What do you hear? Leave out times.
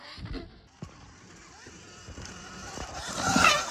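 Sur-Ron electric dirt bikes' motors whining in several separate runs, the pitch rising and falling as the throttle is opened and closed, with tyre and wind noise. A few sharp thumps come in between.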